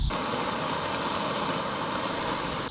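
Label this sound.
butane torch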